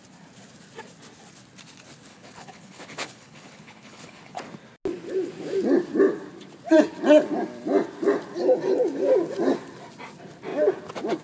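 Pyrenean mastiff puppy yelping and whining, a rapid series of short pitched calls that start about halfway through and come in a burst of a few seconds, with two more shortly after.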